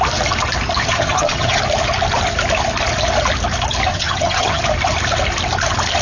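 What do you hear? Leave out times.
Swimming-pool water trickling and splashing steadily.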